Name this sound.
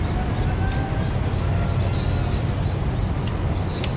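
crow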